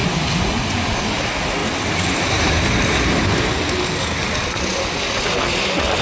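Street traffic noise: a steady wash of passing cars, with no clear single event.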